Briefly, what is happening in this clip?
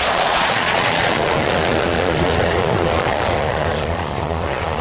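Twin J52 turbojet engines of an EA-6B Prowler at takeoff power as it lifts off and climbs away.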